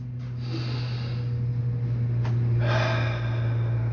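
A man taking a deep breath: a long inhale starting about half a second in, then a long exhale near the end, over a steady low hum.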